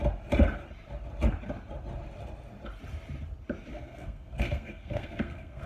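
A hand carving tool cutting and scraping into old table wood in short, irregular strokes with a few sharper clicks, as a damaged chip is carved out near a screw hole.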